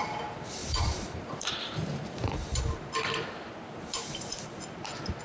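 Light metal clicks and clinks of a clevis being fitted between a lifting strap and an eye bolt on a steel machine table: a handful of scattered taps with quiet between them.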